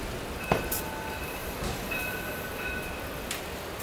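City street background: a steady low rumble of traffic, with a sharp click about half a second in and faint steady high tones on and off.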